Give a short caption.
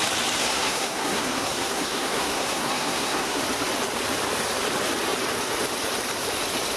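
Hot spring water rushing and splashing down over rocks in a steady, unbroken rush.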